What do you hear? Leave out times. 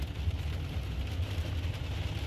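A steady low rumble.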